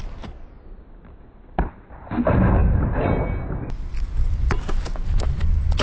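Basketball bouncing on an outdoor asphalt court, with scattered sharp thuds and footsteps at irregular intervals as the player dribbles in to dunk. A steady low rumble of wind on the microphone runs underneath.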